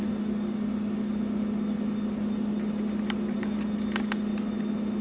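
A steady low electrical hum, with a few faint light taps about three and four seconds in as batter is scraped from a plastic bowl into a baking pan with a spatula.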